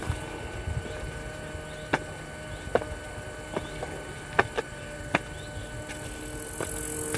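Footsteps on stone steps and a stone path, a light tap about every second, over a faint steady hum.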